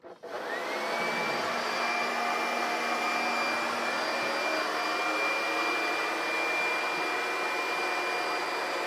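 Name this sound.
leaf blower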